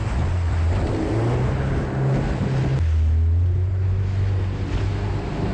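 Jet boat engine running hard under a rush of water and spray as the boat powers up through rapids. The engine pitch climbs briefly, then changes abruptly about three seconds in to a lower, steadier pitch with less water noise.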